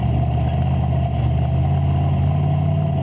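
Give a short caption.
WISSOTA Street Stock race car's V8 engine, heard loud from inside the cockpit, running hard and steady.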